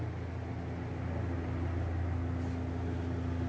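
Steady, loud low hum of running workshop machinery, with a faint steady tone above it that stops shortly after the end.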